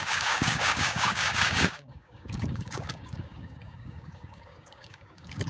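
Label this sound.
water splashing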